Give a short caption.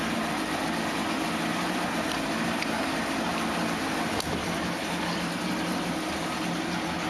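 1979 Johnson 100 hp two-stroke outboard motor running steadily.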